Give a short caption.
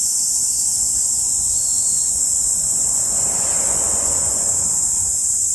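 Steady high-pitched insect chorus.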